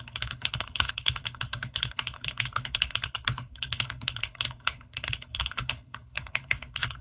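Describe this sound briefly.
Fast, continuous typing on a custom mechanical keyboard: a CannonKeys Rekt1800 with lubed Gateron RAW switches, foam-dampened case and PBT keycaps. It makes a dense run of rapid keystrokes that breaks off briefly a few times.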